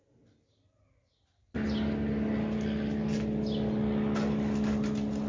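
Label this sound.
engine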